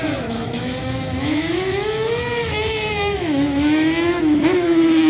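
Stunt motorcycle engine revving hard, its pitch climbing to a peak, dropping sharply, then rising again and holding high.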